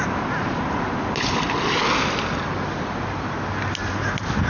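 A snakehead dropped back into a canal, splashing into the water about one and a half seconds in. Two sharp clicks come near the end.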